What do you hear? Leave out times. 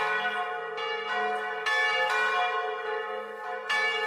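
Two bronze church bells, one cast in 1772, swinging in full peal and struck by their original clappers, heard close up inside the bell chamber.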